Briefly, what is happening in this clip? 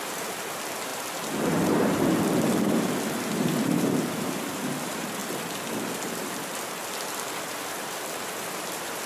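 Heavy rain falling steadily through the trees.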